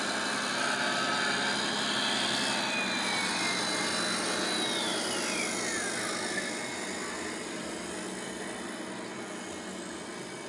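Radio-controlled model truck running with a steady engine-like drone and a high whine; the whine glides down in pitch about five and a half seconds in.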